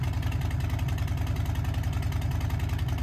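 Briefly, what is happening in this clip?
2021 Harley-Davidson Fat Boy 114's Milwaukee-Eight V-twin idling steadily through Big Radius exhaust pipes, with a deep, even, rhythmic pulse.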